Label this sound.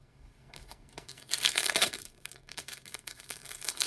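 card pack wrapper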